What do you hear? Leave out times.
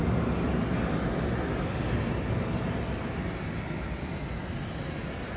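Jet engines of a Boeing 767-300 freighter running at taxi power: a steady low rumble that fades gradually.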